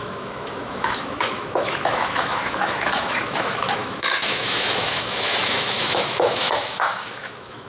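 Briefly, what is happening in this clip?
A spoon stirring and scraping thick, wet chili seasoning paste in a stainless steel bowl.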